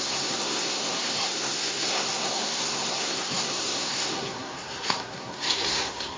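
A steady hiss that stops suddenly about four and a half seconds in, leaving a few faint light taps and clicks.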